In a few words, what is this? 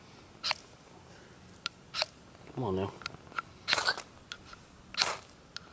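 ferro rod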